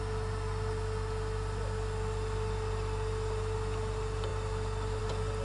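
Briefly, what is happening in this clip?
A steady electrical hum: a low drone with a constant higher tone above it, and a few faint ticks.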